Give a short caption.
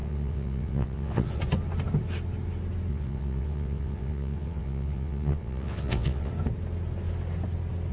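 Car running, heard from inside the cabin: a steady low drone of engine and road noise.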